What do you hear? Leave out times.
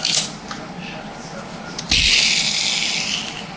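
Metal tactical pen being worked in the hand: two light clicks.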